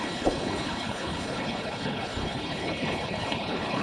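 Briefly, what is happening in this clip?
Floodwater rushing through a street: a steady, heavy rush of water.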